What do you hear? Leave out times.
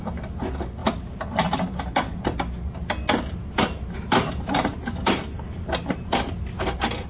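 Stainless steel rotisserie spit and forks of a Baumann Living Multi Air Fryer XR clicking and clinking against the oven's spit mounts as the spit is fitted and latched in place. The clicks are irregular.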